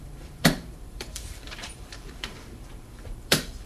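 Two sharp clicks about three seconds apart, with lighter ticks between them, from a dry-erase marker handled and tapped at a whiteboard.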